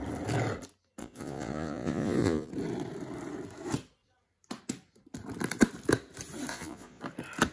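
Packing tape on a cardboard box being slit with a handheld cutter: a sustained scraping, crackling rasp, then several sharp crackles and knocks as the box is handled.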